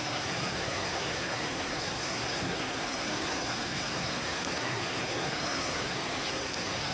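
Insects trilling in the forest: a high, pulsing trill repeating roughly every second and a half over a steady hiss. Two short sharp clicks come about four and six seconds in.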